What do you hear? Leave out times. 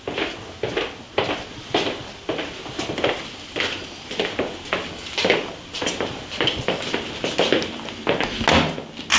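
A bunch of keys jangling and rattling, as at a door being let into, with many scattered clicks and knocks of handling and movement.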